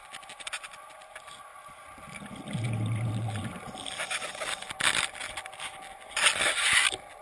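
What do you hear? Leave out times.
Muffled underwater sound heard through a camera's waterproof housing: a steady hum.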